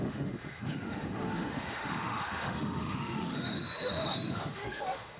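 A flock of geese honking overhead, many short calls overlapping one another.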